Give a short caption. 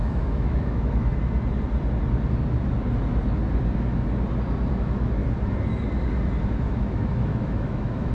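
Steady low rumble of road traffic on a busy city street, with vehicles running and passing continuously.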